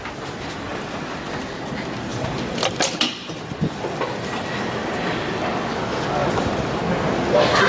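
Footsteps and indistinct voices of a group walking through a building, with a run of three sharp clicks in quick succession about two and a half seconds in and a smaller click a second later.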